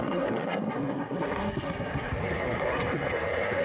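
Wind buffeting the microphone high up on a fire-brigade aerial lift. About one and a half seconds in, a steady mechanical whine joins it: the lift's drive moving the platform.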